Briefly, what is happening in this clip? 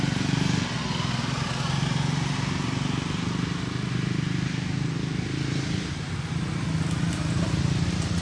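A steady low engine hum.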